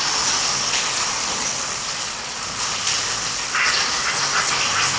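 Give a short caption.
Water spraying from a handheld shower head.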